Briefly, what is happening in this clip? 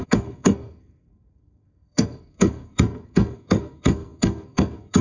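Hammer striking a chisel against the fuel pump's metal lock ring on the fuel tank, driving the ring around to lock the pump in place.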